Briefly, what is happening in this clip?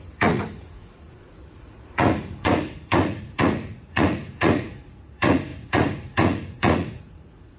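Short-handled sledgehammer striking the steel roll-cage tubing and the car's sheet-metal body, knocking the bar into position.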